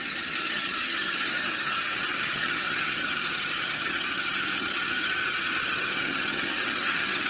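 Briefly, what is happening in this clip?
Quad bike engine running steadily under way on a rough dirt track, heard from on board the moving bike.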